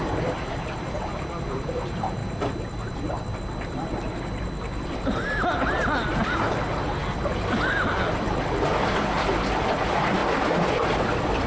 永安漁港, Taoyuan City - Slip block and Waves
In the fishing port, Slip block, Waves, Zoom H2n MS+XY